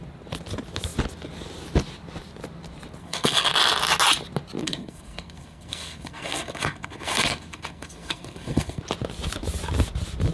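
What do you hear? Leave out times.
Cardboard graphics-card retail box being handled.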